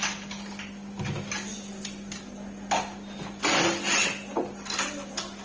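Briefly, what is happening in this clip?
Irregular knocks and clicks as hands and a cordless screwdriver work at the metal hinge hardware and particleboard panels of a flat-pack wall cabinet.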